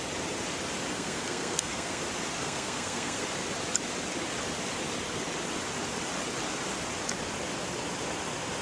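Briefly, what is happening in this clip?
Steady rush of water pouring from a spillway culvert pipe into a pool, churning its surface.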